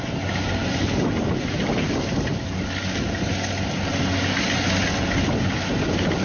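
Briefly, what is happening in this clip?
Kubota 70 rice combine harvester running steadily as it cuts and threshes rice, a steady diesel engine hum with the rattle and rush of the cutter and thresher over it, growing slightly louder as the machine comes closer.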